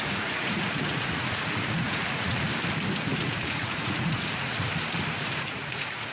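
Heavy rain falling steadily, with a low rumble underneath from about half a second in until five seconds in.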